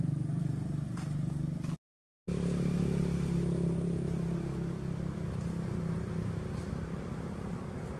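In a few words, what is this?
engine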